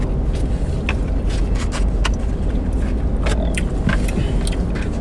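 Eating sounds: chewing, and a plastic fork clicking and scraping against a foam takeout container a handful of times, over a steady low rumble in the car cabin.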